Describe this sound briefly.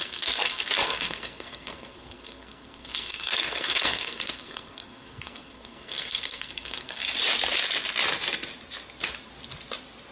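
Foil trading-card packs being torn open and crinkled by hand.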